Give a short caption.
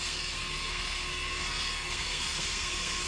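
Public self-service car vacuum running at full suction, a steady loud rush of air with a constant motor whine.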